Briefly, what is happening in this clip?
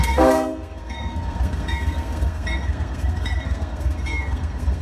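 GE ES44DC diesel locomotive pulling a tie distribution train slowly past, giving a steady low rumble of engine and wheels.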